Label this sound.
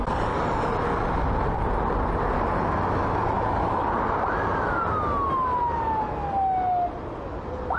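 fire truck siren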